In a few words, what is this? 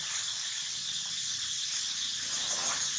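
insects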